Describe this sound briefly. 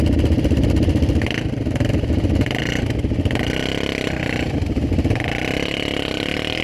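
ATV engine running hard under load, revving up and down as the quad's tires spin and dig in deep snow and ice without getting through.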